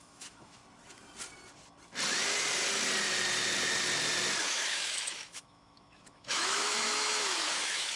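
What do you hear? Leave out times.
Corded electric saw cutting through a weathered 2x4 board in three runs.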